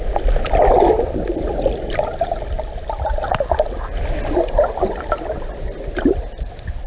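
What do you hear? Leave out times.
Muffled underwater ambience picked up by a submerged camera.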